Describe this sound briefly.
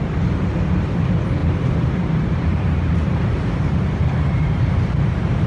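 Steady city road traffic: a continuous low rumble of engines with no single vehicle standing out.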